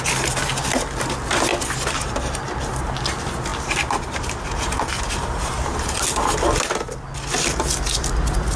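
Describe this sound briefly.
Hands handling the plastic housing of a Hoover upright vacuum cleaner laid on its back: scattered knocks, taps and rubbing of plastic parts, over a low steady hum.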